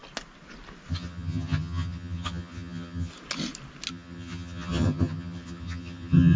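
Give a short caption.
Eating sounds.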